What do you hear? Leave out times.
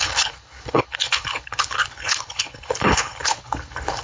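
A person chewing a mouthful of yakisoba noodles, with many irregular sharp mouth clicks and smacks.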